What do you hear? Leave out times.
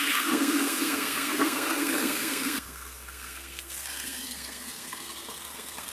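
Water from a garden hose's pistol-grip spray nozzle splashing into plastic chicken waterers as they fill.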